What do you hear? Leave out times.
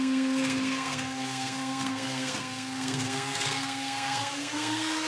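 Electric motor and gear train of a TT-scale MTB class 842 railcar model running at speed on the track.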